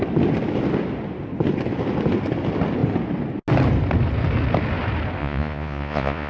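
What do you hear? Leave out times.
Fireworks display: aerial shells bursting with repeated bangs and dense crackling over a continuous rumble.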